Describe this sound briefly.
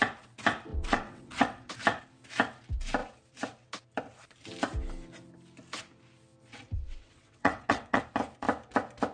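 Chef's knife slicing an onion on a wooden cutting board.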